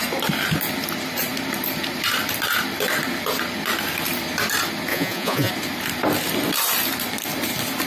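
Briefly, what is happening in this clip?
Irregular clicks and clinks of cooked snail shells knocking against a ceramic plate and each other as they are picked out of the rice by hand.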